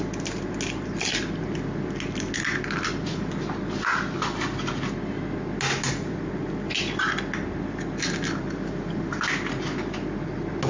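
Eggs tapped against the rim of a stainless steel pot, their shells cracking: sharp clicks every second or so, a quick cluster of several near the end, over a steady low hum.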